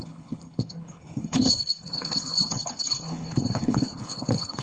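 A kitten scrambling and pouncing on rustling fabric sheets and a cardboard box while batting at a string toy: a string of light thumps, scratches and scuffles, the loudest knock about one and a half seconds in. A steady high-pitched tone comes in at the same moment and carries on.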